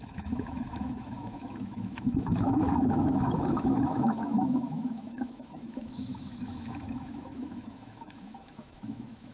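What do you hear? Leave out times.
Scuba diver's exhaled breath bubbling out of a regulator underwater, in repeated long bubbling, rumbling bursts with quieter stretches between breaths.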